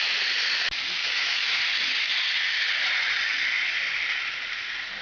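N-scale model diesel locomotive and wagons running on the track, a steady whirring hiss of the small motor and wheels on the rails, loudest as the train nears. It breaks off abruptly about a second in at a cut, then carries on more quietly and fades near the end.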